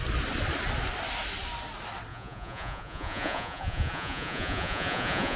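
Small sea waves washing onto a sandy beach, the surf swelling and fading twice, with wind gusting on the microphone.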